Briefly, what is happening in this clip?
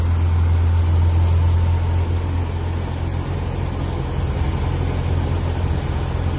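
Datsun A12 1.2-litre four-cylinder engine idling steadily on a freshly installed Holley/Weber 5200 two-barrel carburettor, at about 1200 rpm, its idle rising a little to near 1300 rpm and settling back.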